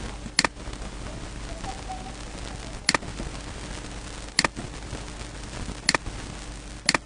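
Five sharp single computer mouse clicks, spaced irregularly one to two and a half seconds apart, over faint room tone.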